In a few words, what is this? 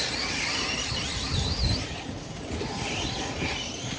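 RC car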